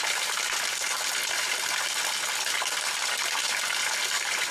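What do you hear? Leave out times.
Water jet from a fountain's spout splashing steadily into a stone basin.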